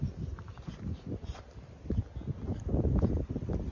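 Wind buffeting a phone microphone in a low, uneven rumble that swells in gusts, strongest near the end. A few light knocks sound through it.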